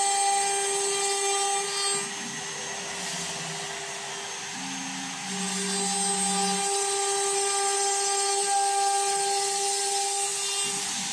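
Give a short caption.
Homemade CNC router milling pockets into plywood with a 5 mm end mill.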